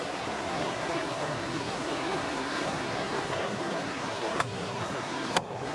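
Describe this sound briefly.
A heavy cleaver knocking sharply against fish bone and the cutting board while a large grouper's head and collar are cut apart.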